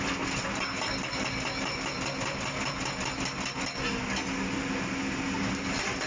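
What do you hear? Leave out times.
Hydraulic rock breaker on a JCB excavator hammering quarry stone in a rapid, continuous run of blows, over the excavator's diesel engine running under load.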